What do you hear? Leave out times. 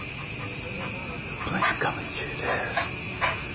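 Steady outdoor insect chorus, like crickets.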